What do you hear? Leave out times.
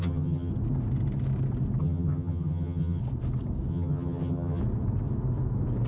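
A hybrid car driving at a steady pace, heard from inside the cabin: a steady low rumble of road and tyre noise, with a few faint clicks.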